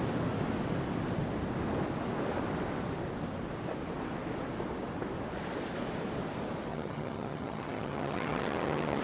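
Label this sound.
ocean waves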